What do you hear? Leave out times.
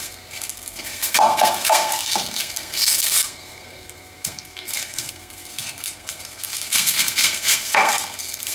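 Kitchen handling sounds at irregular moments.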